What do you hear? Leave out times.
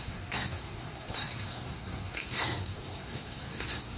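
Hand pruning shears snipping plant stems: about a dozen sharp snips at irregular intervals, with a faint rustle of leaves between them.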